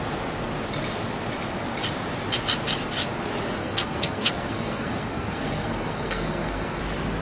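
Light glassy clicks and taps, about a dozen in a few seconds and then one more later, from a glass pipette and rubber pipette bulb being handled in a glass beaker while liquid is drawn up. Under them is a steady room hiss.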